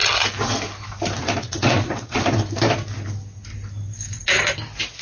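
Peanuts tipped into a pan of cooked jaggery and stirred in with a spoon: a run of irregular scraping, rustling strokes, then two sharp knocks near the end.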